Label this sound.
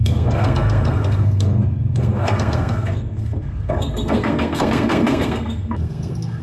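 drill press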